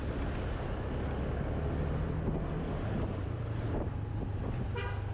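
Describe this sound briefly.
Steady low engine hum and wind rush from a Honda motor scooter riding in town traffic.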